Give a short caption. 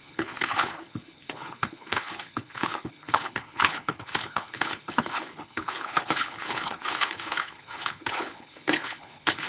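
Metal spoon stirring a thick chocolate batter in a plastic bucket: rapid, irregular clicks and scrapes of the spoon against the bucket's sides and bottom. The flour, cocoa and sugar are being mixed until they dissolve.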